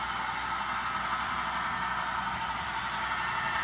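Steady machine-like hum with hiss, with no change until it cuts off suddenly near the end.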